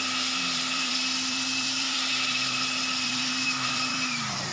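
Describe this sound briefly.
Handheld electric hot-air blower running at a steady high whine as it blows onto the wet screen-printing screen to dry it.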